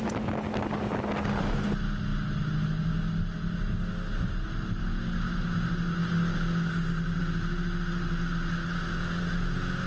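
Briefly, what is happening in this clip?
Turbocharged Toyota 2JZ inline-six in a swapped Mustang, pulling hard through the gears: its pitch climbs and drops back at each shift.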